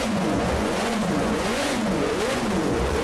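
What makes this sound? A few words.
motorcycle exhaust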